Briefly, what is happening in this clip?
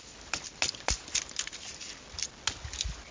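Fixed-blade knife shaving and splitting dry wood for kindling: a steady run of sharp cuts and cracks, with dull knocks of the wood on stone.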